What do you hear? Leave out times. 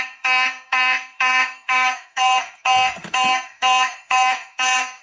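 A Simplex manual pull station is pulled with a click.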